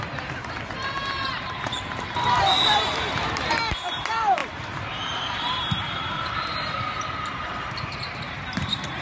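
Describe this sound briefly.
Indoor volleyball play in a large reverberant hall: many short sneaker squeaks on the court, volleyballs being struck and bouncing, and a constant hubbub of player and spectator voices.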